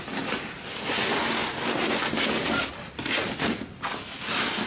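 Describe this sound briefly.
Vinyl and canvas bag pieces rustling and crinkling as the bag's exterior is pushed inside its lining by hand, with several short, sharper crinkles.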